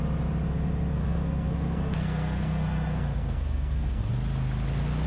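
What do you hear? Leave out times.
Polaris RZR side-by-side engine running under load as it drives through mud and water.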